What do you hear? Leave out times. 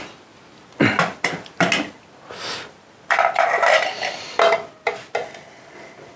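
Metal serving spoon scraping and clinking against a steel pot and plate as rice is dished up, in irregular clusters of clatters with short pauses between.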